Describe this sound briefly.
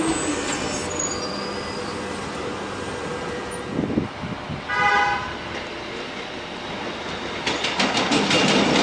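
X'Trapolis electric trains passing through a station.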